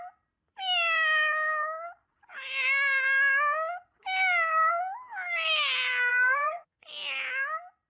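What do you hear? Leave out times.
A cat meowing over and over.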